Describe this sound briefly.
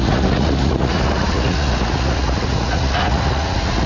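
BMW R18's 1,800 cc boxer twin under way, mostly buried in heavy wind noise on the microphone.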